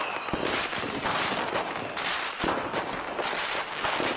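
Fireworks going off in a dense barrage: crackling and sharp bangs in overlapping clusters, with no pause.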